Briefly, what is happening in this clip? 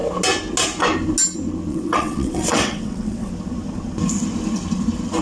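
Slotted steel spoon and metal lid clinking, knocking and scraping against an aluminium cooking pot as rice cooking in water is stirred.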